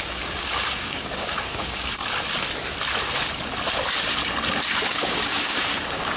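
Waders sloshing through shallow water, step after step, the splashes getting louder toward the end.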